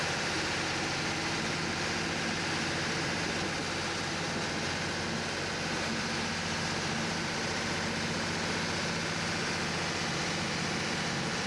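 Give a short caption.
A ferryboat's engine running steadily, heard from on board.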